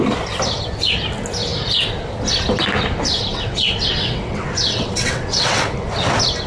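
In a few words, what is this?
bird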